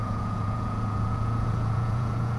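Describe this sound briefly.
Kawasaki Ninja 250's parallel-twin engine running as the bike rides along.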